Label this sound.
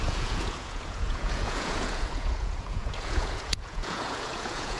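wind and waves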